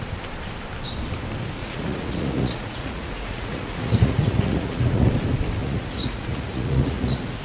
First time I record here. It was raining so i catched the opportunity to make an audio clip